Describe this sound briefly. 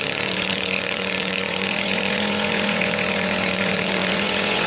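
Garden tractor engine run hard under load while dragging a weight-transfer pulling sled.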